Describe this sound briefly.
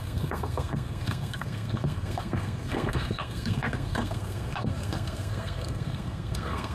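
Hands kneading and rubbing seasoning into raw whole chickens in a stainless steel bowl: irregular wet squelches and slaps, with a few sharper clicks.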